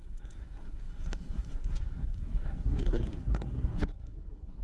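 Mountain bike being ridden, with wind rumbling on the microphone and a run of clicks and rattles from the bike. The loudest knock comes about four seconds in, after which the sound drops away.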